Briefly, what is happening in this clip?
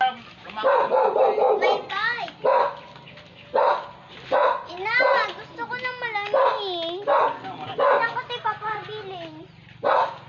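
A dog barking over and over in short, repeated barks.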